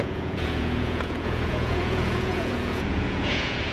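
A car engine idling close by: a steady low drone with a hum of even low tones. A short plastic rustle comes near the end as groceries are handled.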